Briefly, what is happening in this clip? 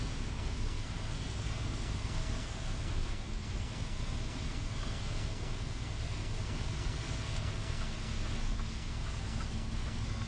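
Inside a Scania truck's cab: the diesel engine's steady low drone under the constant hiss of tyres on a rain-soaked road.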